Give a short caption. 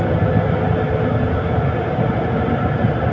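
Steady low rumble of a moving vehicle, heard from inside it, with no changes or separate events.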